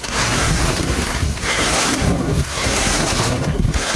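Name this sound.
skiing wind noise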